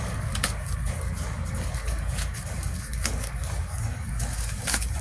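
Scissors snipping and plastic parcel wrapping being cut and handled: a few sharp clicks and rustles over a steady low rumble.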